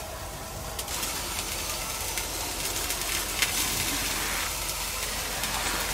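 Vegetables, mushrooms and meat sizzling faintly on a wire grill over wood embers, with a few sharp clicks.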